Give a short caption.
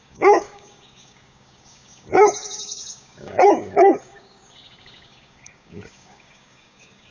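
A dog barking.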